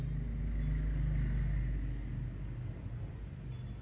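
A low, steady humming rumble that swells about a second in and eases off in the second half.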